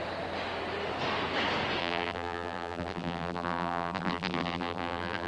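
Steady, echoing background din of a large marble hall, with a constant low hum underneath and a few faint clicks about four seconds in.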